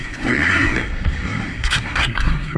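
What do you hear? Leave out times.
Husqvarna 125 two-stroke motocross bike being ridden on a dirt track.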